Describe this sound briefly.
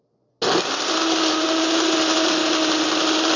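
Mr. Coffee frappe maker's blender (BVMC-FCM-2T) crushing ice with coffee and milk into a frozen frappe, running its blend cycle in five pulses: each time the motor spins up, holds a steady hum.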